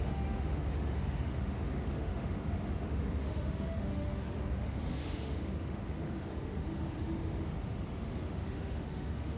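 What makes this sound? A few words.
train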